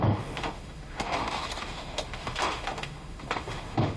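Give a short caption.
A few light knocks and clicks from handling a hospital overbed table.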